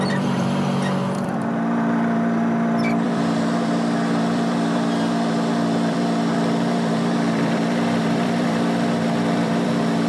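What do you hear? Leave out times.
Metal lathe running with a steady motor hum while a steel CV joint shaft turns in its chuck.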